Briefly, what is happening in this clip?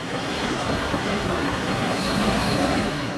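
Street traffic at a city intersection: a steady wash of road noise from passing vehicles.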